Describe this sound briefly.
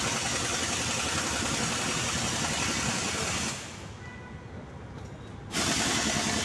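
Steady workshop background noise, an even hiss with no clear rhythm or tone.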